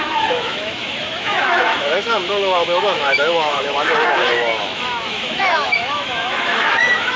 西貢海旁遊樂場 - 遊樂場百鳥鳴
傍晚時份，遊樂場好不熱鬧。
小孩結伴玩耍； 八哥樹上歌唱。
Sai Kung, Hong Kong, 16 September